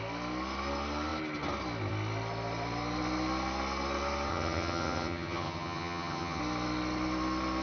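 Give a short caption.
Honda MB50's 49 cc single-cylinder two-stroke engine heard from the saddle, pulling away and accelerating.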